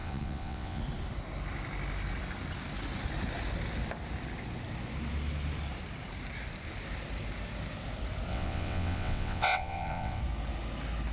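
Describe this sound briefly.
Light vans and a police car pulling out and driving past one after another, their engines a low rumble throughout.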